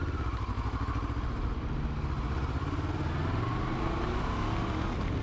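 Kawasaki ER6n's parallel-twin engine running as the bike rides through slow traffic, its pitch rising and falling gently with the throttle. A heavy low wind rumble on the helmet microphone sits under it.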